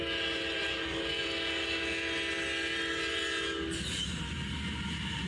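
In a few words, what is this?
train horn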